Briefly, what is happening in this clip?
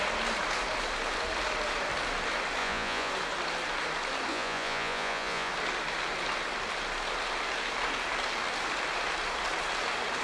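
The last of the orchestra's final chord dies away in the hall's reverberation.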